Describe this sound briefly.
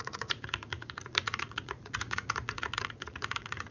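Fast touch-typing on a Keychron Q11 split mechanical keyboard with factory-lubed Gateron Brown switches: a dense, even stream of muted taps that breaks briefly a few times.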